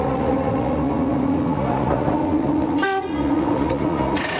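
Tram running along street track, its motors whining at a pitch that climbs as it gathers speed. A sharp clack comes about three seconds in, and a short high hiss near the end.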